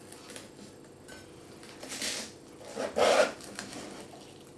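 Knife and pie server cutting and scraping through a baked puff-pastry pie in a metal baking tin: soft scraping, with two louder scrapes around two and a half seconds in and just before four.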